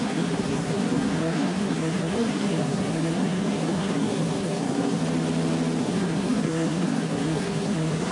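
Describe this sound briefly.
Airboat engine and propeller running under way.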